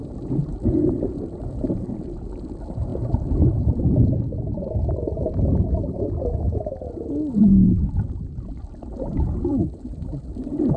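Underwater sound picked up by a diving camera: a steady low rumble of water with gurgling, and a few wavering low tones that slide up and down, the clearest about seven and a half seconds in.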